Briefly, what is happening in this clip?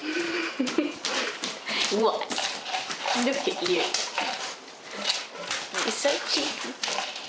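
A woman talking to a dog in a playful, teasing voice, among frequent sharp clicks and knocks from the dog's teeth and the tube toy she is chewing.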